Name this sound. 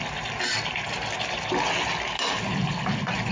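spatula stirring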